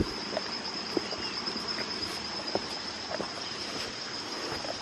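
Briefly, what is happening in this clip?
Steady, high-pitched chorus of insects buzzing without a break, with the light clicks of footsteps on stones and dry leaves.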